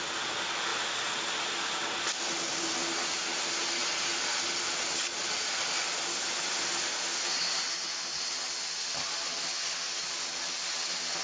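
Oxy-fuel cutting torch hissing steadily while cutting a hole through steel tubing.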